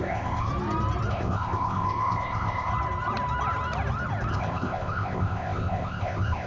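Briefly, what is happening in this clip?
Several police vehicle sirens sounding together.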